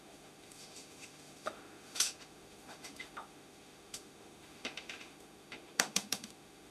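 Hard-boiled eggshell being cracked and peeled off by hand: faint, scattered crackles and ticks, with a quick run of several clicks about five and a half seconds in.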